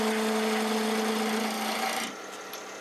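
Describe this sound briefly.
Skew chisel slicing thin end-grain shavings from a spinning fresh green applewood branch on a wood lathe.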